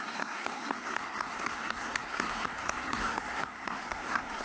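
Audience applauding: a sustained round of clapping from a crowd, with some single claps standing out sharply above the rest.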